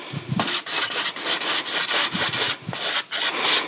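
Large paintbrush loaded with acrylic paint brushed across a stretched canvas: a rubbing stroke repeated about three times a second.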